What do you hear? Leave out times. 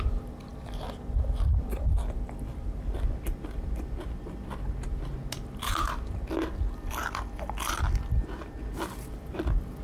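Close-miked eating of raw shrimp salad and fresh vegetables by hand: irregular crisp bites and crunching between spells of chewing.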